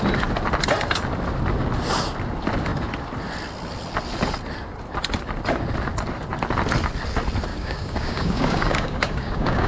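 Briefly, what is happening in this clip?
A mountain bike riding fast down a rough trail: tyres rolling over dirt and rock, with frequent knocks and rattles from the bike, under steady wind buffeting on the microphone.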